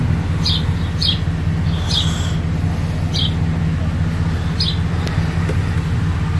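A steady low machine hum, with a bird chirping in short, high calls every second or so.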